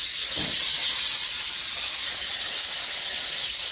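Aerosol cooking spray hissing in one long, steady spray while greasing a baking pan so the bars will release.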